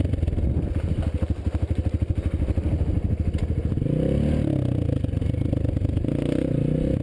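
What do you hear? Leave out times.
Dirt bike engine running hard under load on a sandy trail climb, the revs rising and falling with the throttle throughout, over a steady rush of noise and chassis clatter.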